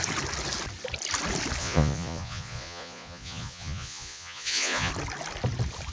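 Canoe paddle strokes in calm lake water: a few surges of splashing and swirling water, with a sharp knock about two seconds in.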